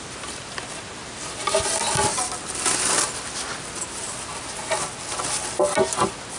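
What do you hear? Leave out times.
Cordage being pulled and wrapped around the ends of debarked wooden poles, with rustling of the cord and the dry ground litter. Short scraping rubs and sharp clicks of wood come through it.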